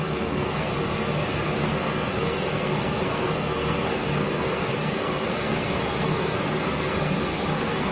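Small screw-on gas canister stove burner running with an open blue flame, a steady hiss. It cuts off suddenly near the end as its valve is turned off.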